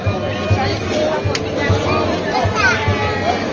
Rue Wenceslas Riviere, Réunion - ORCHESTRE WAKI BAND CILAOS
ORCHESTRE WAKI BAND CILAOS lors du buffet de la remise de l'écharpe du Maire